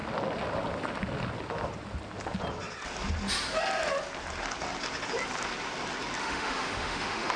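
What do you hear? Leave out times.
Diesel truck running under way, a steady low engine drone buried in heavy road and wind rumble.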